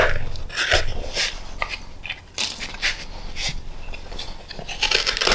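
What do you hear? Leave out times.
Long-handled hook knife carving out the inside bottom of a green-wood bowl.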